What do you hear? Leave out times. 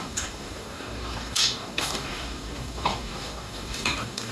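Mostly quiet room with about six faint, sharp clicks at irregular intervals.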